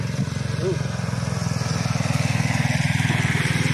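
An engine running with a rapid, even low putter that slowly grows louder.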